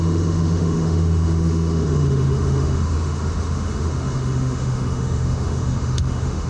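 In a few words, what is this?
engine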